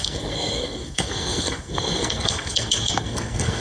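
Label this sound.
trekking poles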